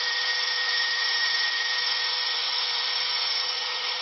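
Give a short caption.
Steady whine and rush of an aircraft in flight.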